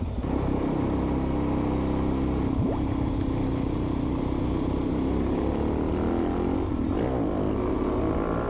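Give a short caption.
Dual-sport motorcycle engine running while riding along, loud and steady.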